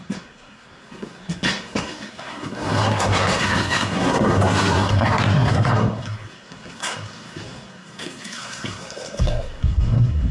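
Hot chicken bone broth being ladled and poured into a glass canning jar: a splashing pour for a few seconds about two and a half seconds in, with a few short knocks of ladle and jar.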